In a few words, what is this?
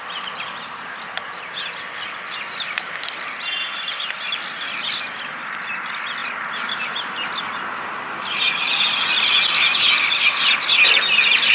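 myna flock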